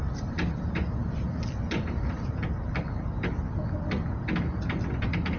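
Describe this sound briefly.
Backyard chickens making many sharp, irregular clicks and taps.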